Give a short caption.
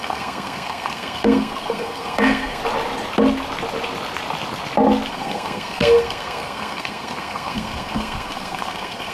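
A hand tool chopping into a log.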